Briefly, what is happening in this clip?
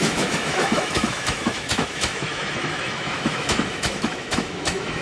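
Ivatt Class 2MT steam tank locomotive No 41241 hauling carriages sounds two short whistles.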